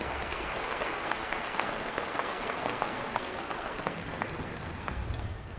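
Audience applause in a concert hall: dense clapping that thins and fades out in the last second or two.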